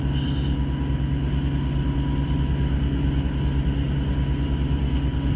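Fishing vessel's engine running with a steady, unbroken drone.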